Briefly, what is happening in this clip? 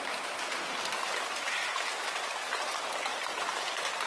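Light rain falling on a pond, a steady patter peppered with many separate drop ticks.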